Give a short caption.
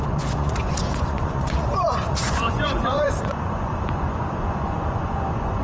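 Tennis balls struck by rackets and bouncing on a hard court during doubles rallies: a series of sharp pops in several bursts.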